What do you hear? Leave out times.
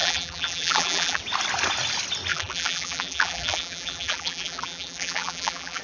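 Bare feet wading through shallow, weedy floodwater, each step splashing and sloshing at an uneven walking pace.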